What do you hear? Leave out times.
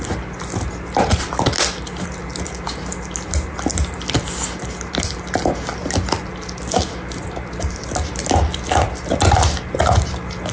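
A German shorthaired pointer gnawing on a beef soup bone.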